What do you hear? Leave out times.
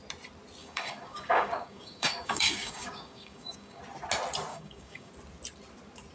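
Spoons and forks clinking and scraping against plates as two people eat, a scattering of short clicks and rattles.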